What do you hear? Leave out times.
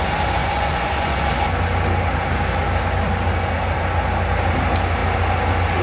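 Steady drone of a ship's machinery.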